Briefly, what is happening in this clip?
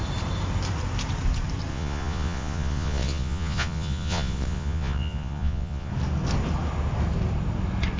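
A motor vehicle engine running steadily, with a low, even hum, and scattered light knocks and clicks over it.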